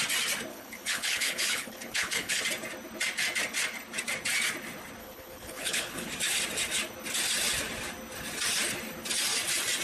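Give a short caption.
Wood lathe turning a bamboo piece: the motor hums steadily while a hand-held turning tool scrapes and cuts the spinning surface in rapid rasping bursts that come and go as the tool is worked along.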